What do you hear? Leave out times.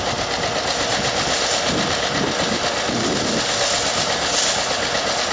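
John Deere two-cylinder tractor engine idling steadily with the tractor standing still.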